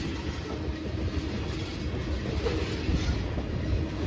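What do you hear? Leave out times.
Freight train tank cars rolling past close by: a steady rumble of steel wheels on rail, with a few sharp clicks as wheel sets cross rail joints.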